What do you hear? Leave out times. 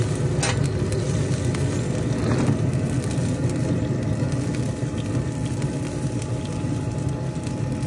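Steady hum and hiss of a running smoker with the smoked chicken in it, with a few short clicks as the chicken on the grate is handled.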